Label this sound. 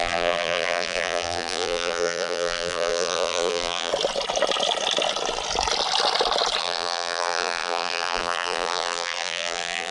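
water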